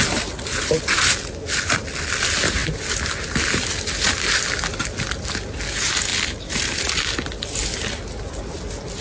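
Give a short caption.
Rustling and crackling of leaves and stems as a person pushes through dense undergrowth picking blackberries, with small snaps scattered throughout.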